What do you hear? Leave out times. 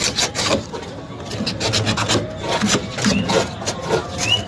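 Abrasive scouring of a metal refrigerant pipe on a chest deep freezer.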